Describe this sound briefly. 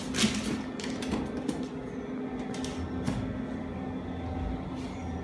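Pets moving about on hard surfaces: scattered light clicks and knocks.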